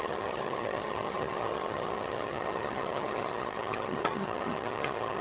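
Diced tomatoes, onions and garlic sizzling steadily in hot olive oil in a frying pan, with a few small pops and one sharp click about four seconds in.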